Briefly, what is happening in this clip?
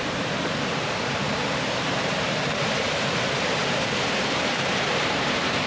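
Steady rushing of flowing water, growing gradually louder.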